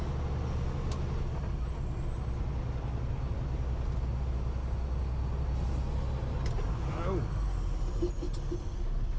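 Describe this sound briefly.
Steady low drone of a Peterbilt 389 semi truck's diesel engine, heard from inside the cab as the truck pulls onto the highway, with a couple of short voice sounds from the driver.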